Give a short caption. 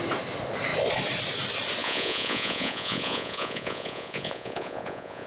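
Hail and heavy rain falling: a steady hiss with scattered sharp ticks of hailstones striking.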